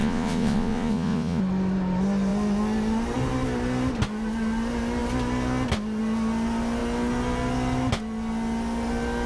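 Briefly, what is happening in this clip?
Renault Clio R3 Access rally car's engine heard from inside the cockpit, running hard at high revs. The note wavers up and down with the throttle and is cut by about six short sharp breaks, the gear changes.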